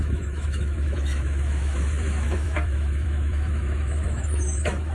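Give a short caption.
Heavy construction machinery's diesel engine running steadily with a deep drone.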